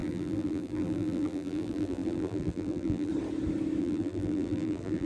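A steady machine hum, one held tone, over a low rumble.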